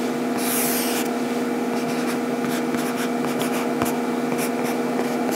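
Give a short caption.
Marker pen writing faintly on paper, scattered short strokes, over a steady low electrical hum.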